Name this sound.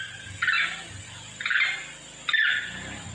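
monkey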